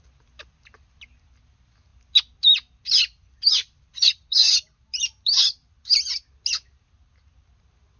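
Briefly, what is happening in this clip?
Baby macaque calling.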